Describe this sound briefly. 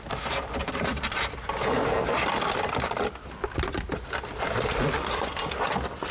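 Rustling and irregular plastic clicks of a wiring harness and connectors being worked loose under a pickup truck's dashboard.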